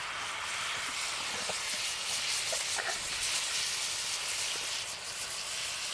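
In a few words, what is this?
frying meat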